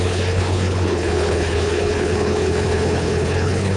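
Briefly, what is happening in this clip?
Engine of the bin-tipping lift machine running steadily.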